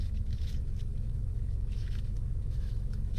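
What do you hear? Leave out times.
Steady low rumble of a parked car's idling engine heard inside the cabin, with irregular crunching as crispy fried chicken skin is bitten and chewed.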